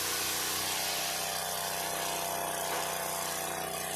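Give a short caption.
Engine-driven circular saw blade of a homemade Lucas Mill-style portable sawmill running at speed and ripping a board from a log.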